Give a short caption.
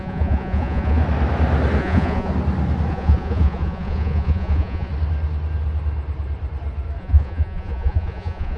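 Container freight train wagons rolling past with a steady low rumble and faint wheel clicks.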